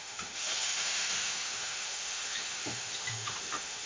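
Katla fish pieces, rubbed with turmeric and salt, sizzling in hot oil in a metal kadai: a steady frying hiss, with several sharp crackles of spitting oil in the second half.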